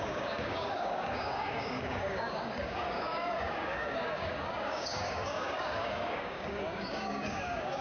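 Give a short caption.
Basketball bouncing repeatedly as it is dribbled on an indoor court, over a steady hubbub of players' and spectators' voices.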